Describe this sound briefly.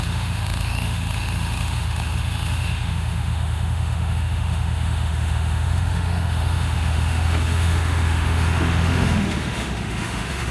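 Vintage Allis-Chalmers tractor's four-cylinder engine running steadily.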